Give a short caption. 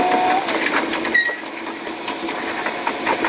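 Fast-forwarded sound of a KiHa 185 diesel railcar on the move.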